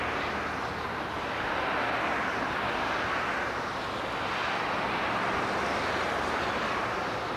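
Steady rushing noise that swells and eases every couple of seconds, with a faint low hum beneath it.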